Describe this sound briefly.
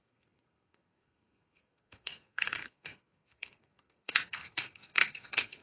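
Plastic shotgun wad being handled and cut with a utility-knife blade: scattered short clicks and scrapes in irregular bursts, with quiet gaps between.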